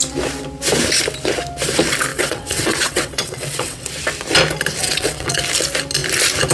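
Crumbly 'tofu-dregs' fluffy slime being kneaded, squeezed and torn apart in a glass bowl: a dense, irregular crackle of small clicks and pops.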